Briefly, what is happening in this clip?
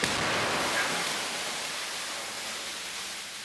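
Crash-test collision of a truck cab.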